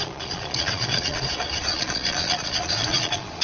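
A teaspoon stirring olive oil and ground spices in a small bowl: a quick, continuous rubbing and scraping of the spoon against the bowl, with many light clicks.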